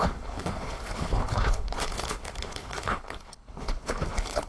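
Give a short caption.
Packaging being handled while a toy blaster is unboxed: plastic crinkling and tearing, with scattered clicks and knocks.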